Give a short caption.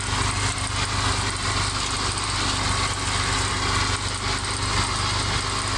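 IMT 539 tractor's three-cylinder diesel engine running steadily under load while driving a Kuhn mower through tall grass, the engine and the mower's running noise blended into one even din.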